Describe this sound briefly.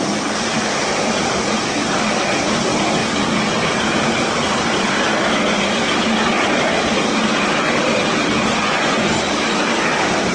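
3½-inch gauge Heilan Lassie live-steam model locomotive running along a raised track: a steady rush of steam and running noise that keeps on without a break.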